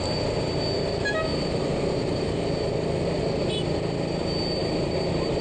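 Steady riding noise from a motorcycle moving in city traffic: an even rush of engine, tyres and wind with a low hum underneath.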